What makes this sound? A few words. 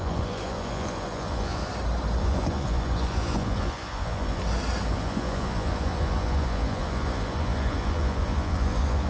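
ambient rumble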